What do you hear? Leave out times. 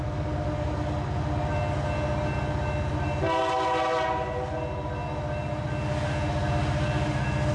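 Approaching diesel locomotive sounding its multi-chime air horn.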